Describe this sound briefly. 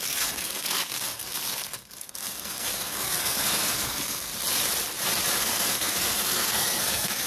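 Clear cellophane gift wrap crinkling and rustling steadily and irregularly as it is handled and gathered around a basket.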